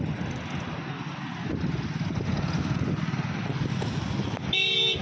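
Wind buffeting the microphone over the rumble of passing road traffic on a bridge, with a short vehicle horn blast near the end.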